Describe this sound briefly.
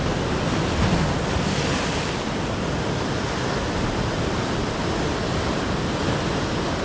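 Sea surf washing steadily onto a rocky beach.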